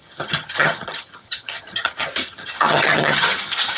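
Tape being pulled off a small roll in short tugs, with a longer, loud rip a little under three seconds in, among small clicks from handling the roll.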